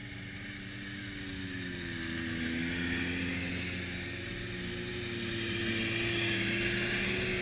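Small Kitty Cat youth snowmobile engines racing, a steady drone whose pitch bends as they accelerate through the turn. It grows louder as machines pass about three seconds in, and again, loudest, around six to seven seconds.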